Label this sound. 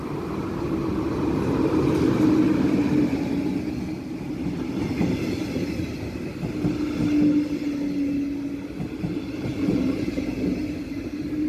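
train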